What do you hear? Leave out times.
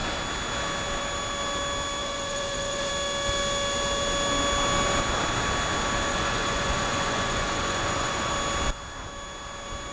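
Banana Hobby Raptor RC airplane's motor and propeller whining steadily over a rush of air, picked up by a small camera on the plane's nose.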